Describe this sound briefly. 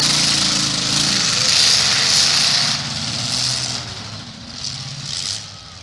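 Engines of several full-size demolition derby cars running and revving, loud and continuous, their pitch rising and falling as the cars move around the arena.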